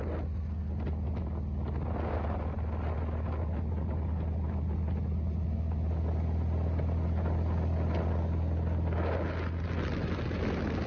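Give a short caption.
VW Super Beetle's air-cooled flat-four engine running steadily under way, heard from inside the cabin along with road and wind noise.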